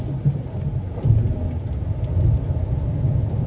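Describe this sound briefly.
A small car driving on a paved road, heard from inside the cabin: a steady low engine and tyre rumble with a few light clicks and rattles.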